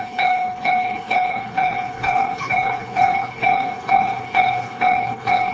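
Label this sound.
crossing bell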